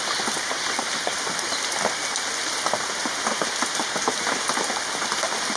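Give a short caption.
Pouring rain: a dense, steady patter of drops with scattered louder splashes.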